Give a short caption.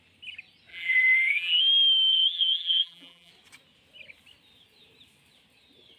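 Caged Indian ringneck parrots calling.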